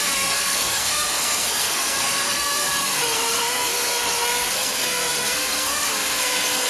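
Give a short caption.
Greenworks Pro 80V cordless chainsaw running under load as its 18-inch chain cuts through a roughly 280 mm log: a steady electric motor whine over the hiss of the chain in the wood.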